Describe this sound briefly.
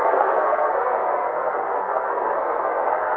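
A loud rush of FM radio static comes over the relayed radio link.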